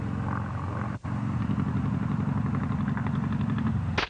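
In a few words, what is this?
gunshot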